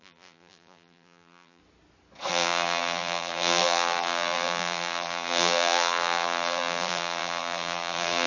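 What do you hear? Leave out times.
Sur Ron electric dirt bike's motor and chain drive spinning the raised rear wheel, throttled up and down several times: a whine that rises and falls over a loud drivetrain noise.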